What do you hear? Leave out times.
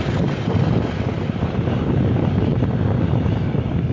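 Riding an open vehicle along a street: its engine running and wind rushing over the microphone, making a steady, loud, rumbling noise.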